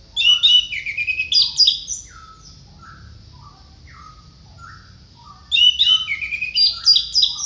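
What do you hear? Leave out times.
Orange-headed thrush singing.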